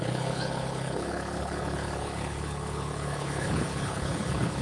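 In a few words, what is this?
vehicle engine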